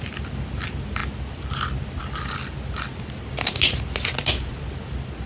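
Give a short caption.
Small plastic squeeze bottles clicking and tapping as coloured paint is dotted and drawn onto white slime, with faint soft crackles between.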